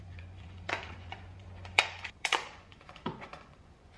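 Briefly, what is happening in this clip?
Irregular sharp plastic clicks and snaps as a white plastic cord-cover channel is handled and flexed on a countertop.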